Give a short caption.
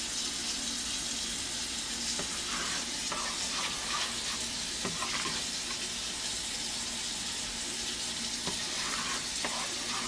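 Grits being stirred in a stainless steel pot on the stove, the utensil scraping now and then against the pot, over a steady hiss.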